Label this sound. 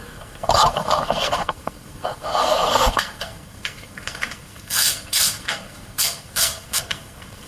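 ratchet wrench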